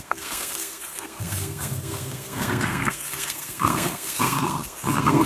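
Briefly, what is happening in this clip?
A Great Pyrenees and a young Catahoula hound puppy play-fighting.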